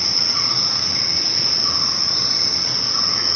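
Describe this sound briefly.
Steady, high-pitched chorus of forest insects droning without a break.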